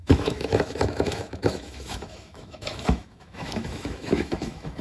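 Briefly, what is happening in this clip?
Cardboard box and paper packing being handled as items are taken out: rustling and crinkling with several short knocks and taps.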